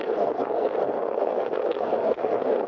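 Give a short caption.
Steady, muffled rushing noise of a bicycle ride on a wet street: wind and tyre noise picked up by a bike-mounted camera.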